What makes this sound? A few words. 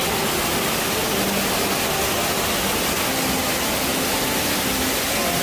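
waterfall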